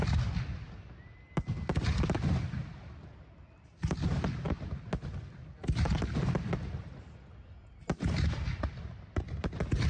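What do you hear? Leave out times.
Aerial firework shells bursting in a steady sequence.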